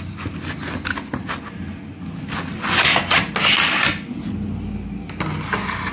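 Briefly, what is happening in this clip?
Cardboard packaging and a black plastic folding phone screen magnifier being handled with rubber-gloved hands.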